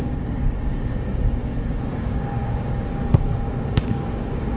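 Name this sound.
soccer ball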